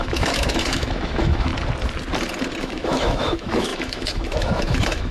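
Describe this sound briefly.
Mountain bike rolling over rocky, loose-stone single track: tyres crunching on stones and the bike rattling.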